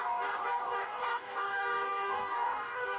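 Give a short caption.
Car horns honking almost without a break, several at once at different pitches, from a slow line of passing cars, with voices shouting over them.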